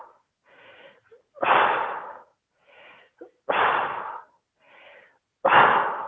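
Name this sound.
breathing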